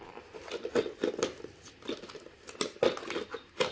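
Small metal assembly hardware, among it an Allen key, clinking and clicking as it is handled, with some light crinkling.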